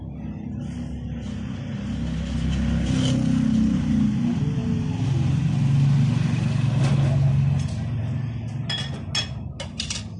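A motor vehicle passing, its noise swelling to a peak about three and a half seconds in and then fading, followed by a few brief sharp noises near the end.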